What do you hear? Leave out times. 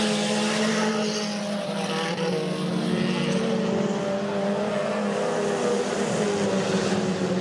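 A pack of junior sedan race cars' four-cylinder engines running hard as they race around the track. Several engine notes overlap, each rising and falling.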